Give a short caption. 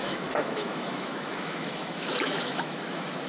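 Shallow water sloshing against a rocky shore, broken by several sharp splashes from a hooked bowfin thrashing at the surface as it is played in on a light rod.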